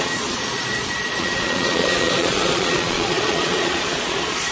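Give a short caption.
Dyson V11 Torque Drive cordless stick vacuum running steadily as its small attachment is drawn over a fabric couch cushion: a steady rush of air with a thin high whine.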